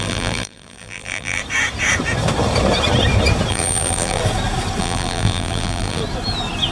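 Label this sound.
outdoor ambience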